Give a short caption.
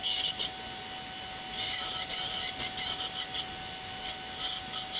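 Belt grinder with a small-wheel attachment running with a steady whine while stainless steel sheet edges are pressed against the belt in many short passes, each a hissing grind. This is the rounding-off of the buckler's edges.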